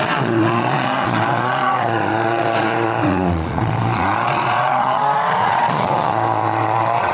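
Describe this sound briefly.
Lifted mud trucks' engines revving hard.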